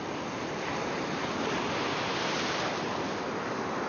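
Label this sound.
surf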